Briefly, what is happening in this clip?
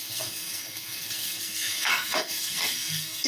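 Boiled potato pieces sizzling in hot oil and spices in a metal kadhai.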